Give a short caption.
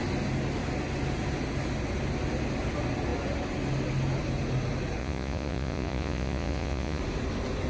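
Steady outdoor street noise: a low rumble of traffic and vehicle engines.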